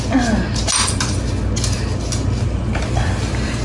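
A single light metallic clink about a second in: a small dog's metal ID tag jingling against its collar ring.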